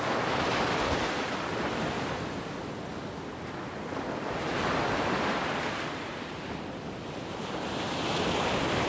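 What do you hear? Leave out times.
Wind blowing across the microphone: a steady rushing noise that swells in four gusts.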